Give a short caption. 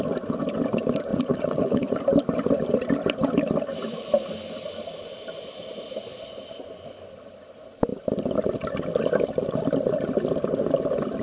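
Scuba diver breathing through a regulator underwater.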